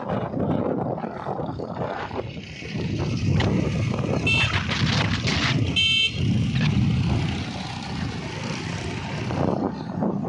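Road traffic noise with wind on the microphone, and two short, high vehicle horn toots about four and a half and six seconds in.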